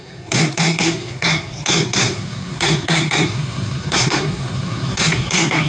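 Small hammer tapping repeatedly on the metal casing of a 1 HP monoblock water pump, to seat a fitted part tightly. About a dozen sharp, irregular metallic taps, each with a short ringing tone.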